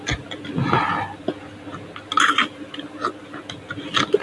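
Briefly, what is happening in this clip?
Children eating from small plastic cups with metal spoons: small clicks and taps of spoons against the cups, chewing, and a few short sipping noises.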